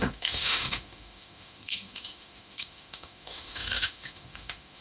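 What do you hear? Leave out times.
Dry, crumbly soap being cut and crunched: a string of crisp separate cracks.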